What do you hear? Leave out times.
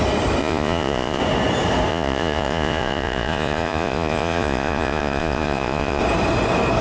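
WMATA Metrorail trains running through an underground station: a loud, continuous rumble of wheels on rail.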